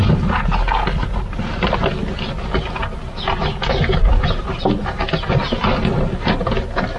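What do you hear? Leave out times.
Rabbit crunching dry feed pellets at a wooden feeder close by, a rapid irregular run of small crunches and clicks.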